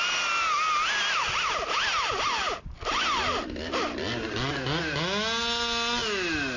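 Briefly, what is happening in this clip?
Husqvarna T540i battery chainsaw cutting dead birch, its motor whine wavering and dipping under load.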